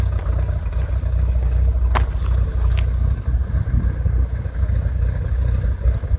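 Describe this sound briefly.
A steady, low engine rumble heard from a distance, with a few faint clicks.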